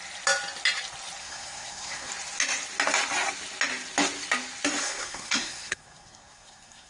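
Masala and chopped tomatoes sizzling in a non-stick pan while a metal ladle stirs them, knocking sharply against the pan about a dozen times. Sizzle and stirring cut off suddenly about six seconds in.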